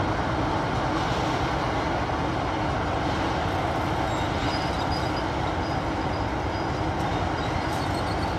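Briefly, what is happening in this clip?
Diesel freight train moving slowly through a yard: the locomotive's diesel engine runs steadily while the tank wagons roll along the track.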